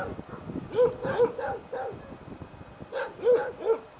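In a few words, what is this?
dog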